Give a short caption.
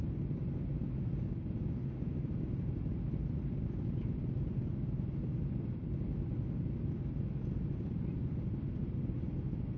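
Cabin noise in a Boeing 737 on final approach with flaps fully extended: a steady low rumble of engines and airflow over the wing.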